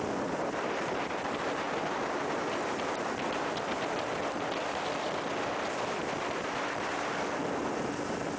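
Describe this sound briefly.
Motorboat under way: the engine runs steadily under a steady hum, mixed with wind rushing over the microphone and water rushing past the hull.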